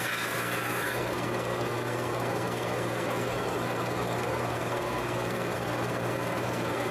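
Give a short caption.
Film projector running with a steady mechanical whir and hum.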